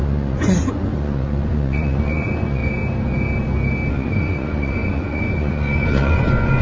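Steady low rumble of a moving passenger vehicle heard from inside its cabin, with a short click a little under a second in and a steady high whine that comes in about two seconds in.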